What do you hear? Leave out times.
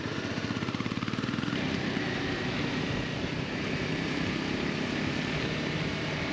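Motorcycle engine running on the move, its pitch rising and falling with the throttle over a steady rush of noise.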